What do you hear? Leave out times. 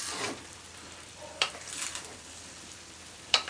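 Chicken rice sizzling gently in a stainless steel frying pan while a spatula stirs it, with irregular scrapes and knocks of the spatula against the pan.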